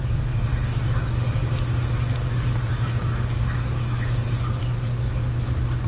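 Steady low hum over a constant hiss: the room tone of a kitten-room live-stream camera's microphone, with no clear animal or voice sounds.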